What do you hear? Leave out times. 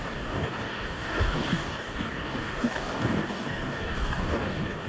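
Whitewater rapids on a steep creek rushing steadily.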